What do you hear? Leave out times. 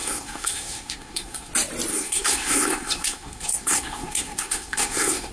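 Short, sharp sucking slurps and smacks, irregular and repeated, as cooked snails are sucked out of their shells by mouth while eating by hand.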